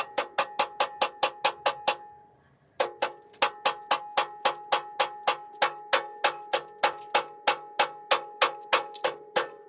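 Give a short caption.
Hammer blows on a steel pumping-unit crank arm, driving it onto the gearbox crankshaft.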